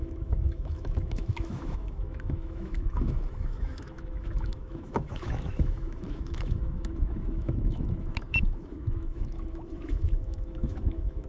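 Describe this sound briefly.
Water lapping and knocking against a plastic fishing kayak on open sea.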